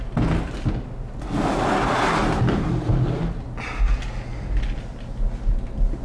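A sharp knock, then about two seconds of rustling, sliding noise that swells and fades, followed by a few small handling noises.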